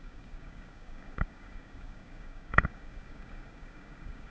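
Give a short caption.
Riding noise picked up by a camera mounted on a moving bicycle.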